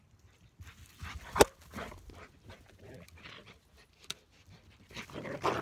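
Bird dogs panting and moving through dry grass close to the microphone. There is a sharp knock about one and a half seconds in, and the sound is loudest near the end as a dog runs right past.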